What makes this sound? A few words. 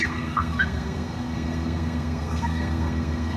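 child squeal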